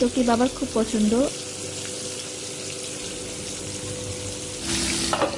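Slices of spiny gourd (kakrol) frying in oil in a nonstick pan, a steady sizzle. About four and a half seconds in there is a brief louder burst of hiss, as the pan is covered with its glass lid.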